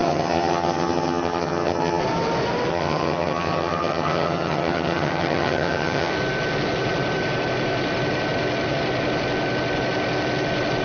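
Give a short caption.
Paper napkin making machine running with a steady motor whine over mechanical clatter.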